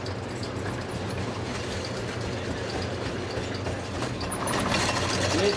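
A broom-making machine running: a steady low hum with light mechanical clicking, then a fast, even clatter that starts about four seconds in and grows louder.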